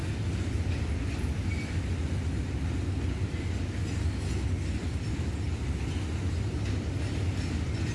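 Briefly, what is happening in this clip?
Empty open-top coal wagons of a freight train rolling past on the rails, a steady low rumble of wheels and running gear.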